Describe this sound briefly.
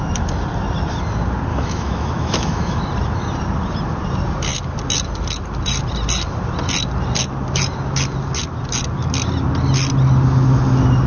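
Ratchet with an 8 mm socket clicking as the engine's air bleed screw is backed out: a few scattered clicks.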